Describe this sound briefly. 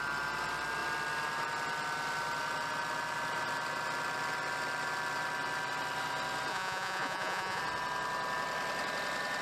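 The Cummins ISB 5.9 L diesel of a 2007 Ford F650 idling steadily.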